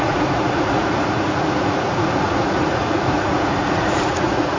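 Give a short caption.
A steady, even machine whir like a fan or air conditioner.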